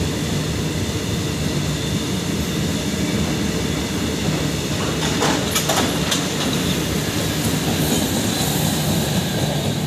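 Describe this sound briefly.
Fully loaded open freight wagons rolling past on the track: a steady rumble and rattle of wheels over the rails.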